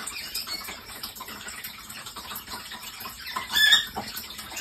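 A single short, high-pitched chirping call about three and a half seconds in, over faint room noise.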